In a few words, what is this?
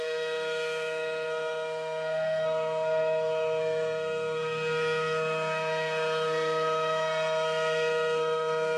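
tornado siren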